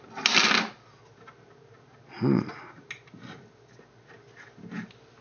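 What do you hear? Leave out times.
Plastic parts of a GermGuardian AC4100 air purifier being handled as its cover is opened and the filters are pulled out.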